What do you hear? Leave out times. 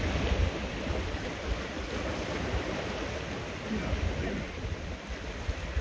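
Sea swell washing over and around rocks.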